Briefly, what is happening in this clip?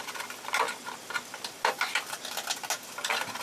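Scissors cutting through thin cardboard: a long run of crisp, irregular snips and crunches, coming in quick flurries with short pauses between them.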